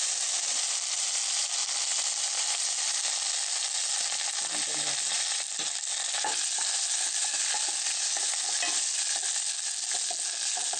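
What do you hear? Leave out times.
Hot oil in a stainless steel pot bursts into a loud sizzle as dried red chillies and curry leaves go into the tempering of mustard seeds and chana dal. It crackles and spits while being stirred.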